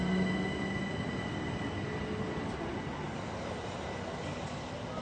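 Southeastern Class 375 Electrostar electric train pulling out past the platform: a rumble of wheels on rail with a steady high electric whine, fading slowly as it leaves. A low hum drops away about a second in.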